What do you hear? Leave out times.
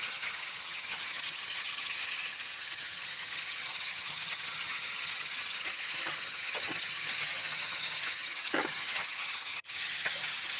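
Steak searing in hot oil in a frying pan.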